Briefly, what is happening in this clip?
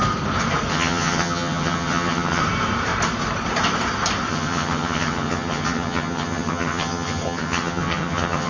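Heavy rain falling steadily, with many sharp drops hitting close by and a low rumble that swells and fades.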